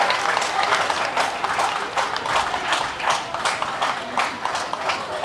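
A small crowd of spectators clapping: a spread of quick, irregular handclaps that eases a little toward the end.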